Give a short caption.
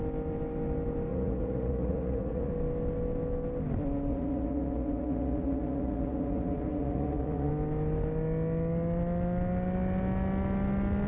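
Yamaha FZ-09 three-cylinder motorcycle engine heard from the rider's seat while riding.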